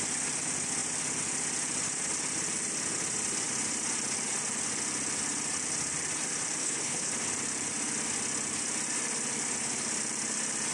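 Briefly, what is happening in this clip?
Richpeace multi-head computerized embroidery machine running steadily, its needle heads stitching at an even pace.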